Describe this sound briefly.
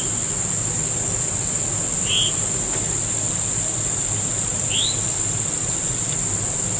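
Insects singing in a steady, high-pitched chorus.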